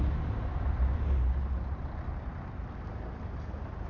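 Low, steady engine rumble of a bus, growing gradually quieter.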